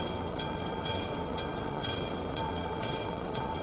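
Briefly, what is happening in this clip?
Classic electric level-crossing bell on an AŽD 71 warning signal ringing continuously, struck in a fast, even rhythm of metallic strokes over a steady ringing tone. It is the crossing's active warning for an approaching train.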